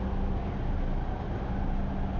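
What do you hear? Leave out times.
A vehicle engine running steadily.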